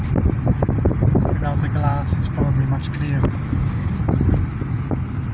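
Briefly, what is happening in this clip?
A car's engine and road noise heard from inside the cabin while driving, a steady low hum.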